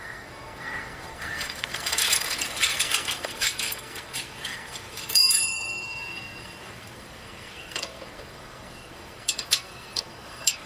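Foley of a bicycle ride: a bicycle bell rings once about five seconds in and fades over about a second. Scattered clicks and rattles of the bicycle sound before and after the ring, over a low steady hum.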